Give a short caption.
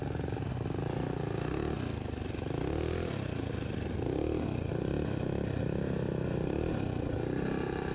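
Minibike's single-cylinder four-stroke engine running on the move, its pitch rising and falling with the throttle.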